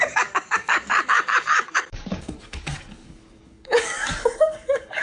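People laughing. A quick, even run of laughs stops abruptly a little over one and a half seconds in. After a short lull, more laughter starts about three and a half seconds in.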